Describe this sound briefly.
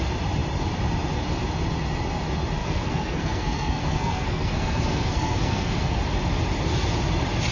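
Coal-loaded BOBRN hopper wagons of a freight train rolling past close by: a steady, heavy rumble and clatter of steel wheels on the rails.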